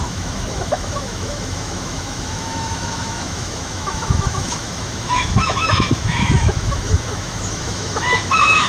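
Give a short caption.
Backyard chickens clucking and calling.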